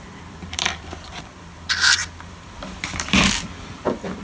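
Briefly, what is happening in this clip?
Small extruder parts and plastic PTFE tubes being pulled out of a foam-lined cardboard box and set down on a wooden bench: a scatter of short scrapes, rustles and light clicks.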